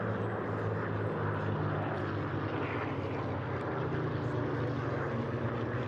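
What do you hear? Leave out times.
Piston-engined propeller aircraft running, a loud steady drone that holds its pitch.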